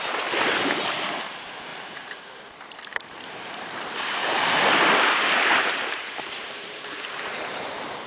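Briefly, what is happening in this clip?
Small sea waves breaking and washing up a sandy shore.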